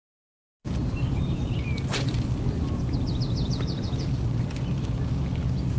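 A spinning rod being cast: one sharp swish about two seconds in, over a steady low rumble of outdoor noise that starts a little under a second in. A quick run of about eight faint high ticks follows.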